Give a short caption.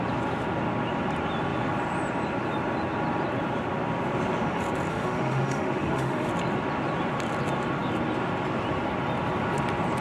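Steady city street noise dominated by a constant engine drone that holds a fixed pitch throughout, with traffic noise around it.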